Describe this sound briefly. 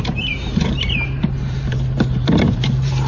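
Hand screwdriver fitting a short trim screw in a car door's inner-handle recess: light clicks and scrapes.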